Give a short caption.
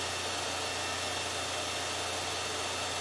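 Movie projector running: a steady low motor hum with an even hiss over it.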